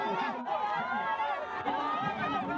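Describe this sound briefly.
A large crowd of many voices talking and calling out at once, in a dense, unbroken babble.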